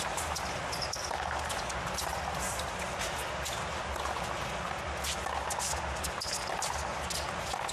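Tennis ball and players' shoes on a hard court: sharp knocks about once a second over a steady low stadium background.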